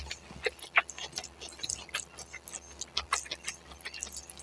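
Close-miked chewing of spicy noodles: a quick, irregular string of sharp, wet mouth clicks.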